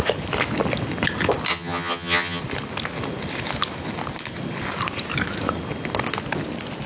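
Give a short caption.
Close-miked eating of mala (spicy Sichuan) crayfish: a string of short cracks and crunches as the shells are broken and peeled.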